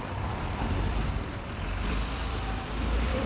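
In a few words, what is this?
vehicle engine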